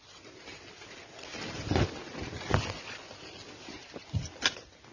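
Leaves and grass rustling as someone pushes through a corn field, with a few sharp snaps; the loudest comes about four and a half seconds in.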